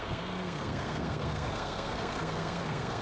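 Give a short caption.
MAN truck's diesel engine idling steadily.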